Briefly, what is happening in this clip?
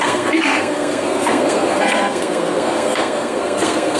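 Irregular clicks and knocks of a plastic serving spoon and clear plastic food boxes being handled on a stainless steel table as food is portioned into them, over steady background noise.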